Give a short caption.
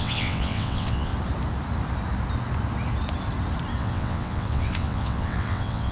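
Woodland ambience.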